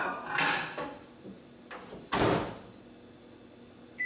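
Over-the-range microwave door being opened and shut: two clunks in the first second, a loud slam about two and a half seconds in, then a short keypad beep near the end.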